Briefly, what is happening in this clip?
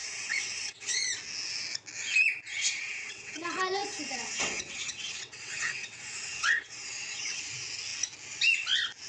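Cockatiels chirping and chattering, many short rising calls over a constant background chatter, with beaks clicking against a plastic feeder bowl and cage wire.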